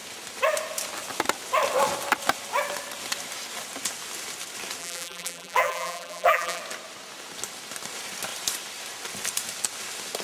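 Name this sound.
dog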